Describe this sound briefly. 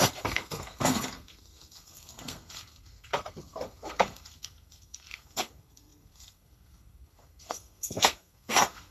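Irregular clicks, clinks and scrapes of hand tools and small metal parts being handled while the moped's bent stand is taken off. They come in short clusters with pauses between.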